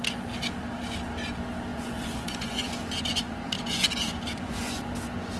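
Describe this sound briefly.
Small clicks and scrapes of the thin wire arms of a homemade umbrella rig being handled and fitted into its metal head, over a steady low hum.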